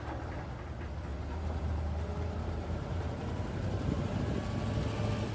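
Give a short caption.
Caterpillar D11R bulldozer's V8 diesel engine running, a heavy steady rumble.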